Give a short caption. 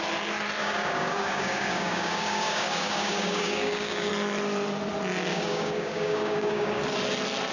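A field of four-cylinder ministock race cars running laps on a dirt oval. Several engines overlap, their pitch rising and falling as the cars accelerate and lift through the turns, with no break in the noise.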